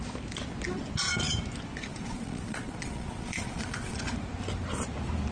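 Small clicks and scrapes of a balut's shell being peeled and a metal spoon scooping inside the egg, with one louder scratchy crackle about a second in and a few sharp ticks after.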